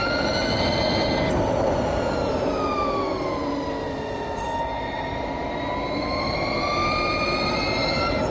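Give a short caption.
Harley-Davidson LiveWire electric motorcycle's drivetrain whine at speed.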